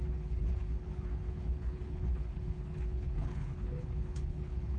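Airbus A320 cabin noise while taxiing after landing: a steady low rumble from the idling engines and airframe, with a steady droning hum above it.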